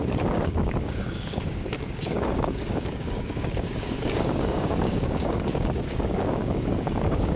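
Wind rushing over the microphone of a moving motorbike, with the motorbike's engine and tyre noise underneath, steady throughout.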